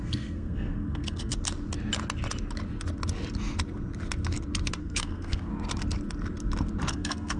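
Irregular light clicks and taps of a screwdriver and small parts as the main jet is fitted and threaded into a snow-blower carburetor body, over a low steady hum.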